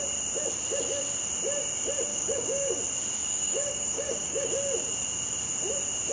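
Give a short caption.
An owl hooting in short runs of two to four notes, over a steady high-pitched chorus of night insects.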